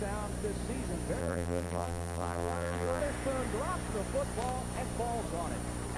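A person's voice talking, with no clear words, over a steady low electrical hum.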